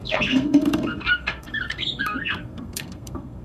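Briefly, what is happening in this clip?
Budgerigars chattering and squawking in short scattered bursts.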